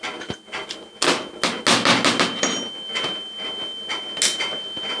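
Small metal clicks and knocks of parts being handled as the handle screw of a chrome angle valve is undone and the handle pulled off, with a cluster of sharp clicks about one and a half seconds in and another near the end.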